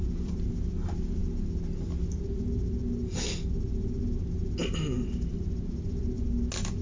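A steady low hum of room and recording noise, with three short breaths close to the microphone at about three and a half, four and a half and six and a half seconds in.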